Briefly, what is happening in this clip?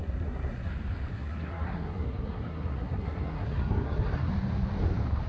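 Airflow buffeting the microphone of a paraglider pilot's head-mounted camera in flight: a steady, loud rush of wind with a deep rumble.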